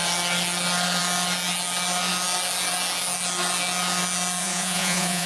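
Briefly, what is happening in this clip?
Random orbital sander running steadily at full speed, a constant motor whine over the hiss of its 400-grit pad sanding a cured UV-resin finish on walnut.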